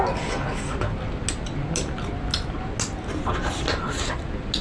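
A person chewing a mouthful of food, with scattered wet mouth clicks and smacks; the sharpest click comes about three seconds in.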